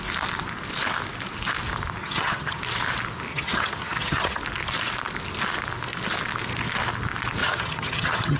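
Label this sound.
footsteps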